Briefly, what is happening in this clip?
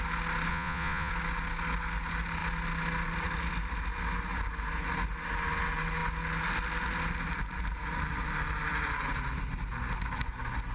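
Racing kart engine running hard, recorded by a camera on the kart, over a loud rushing of wind.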